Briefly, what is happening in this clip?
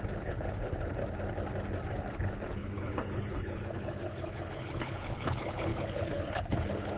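A motor-driven machine running steadily.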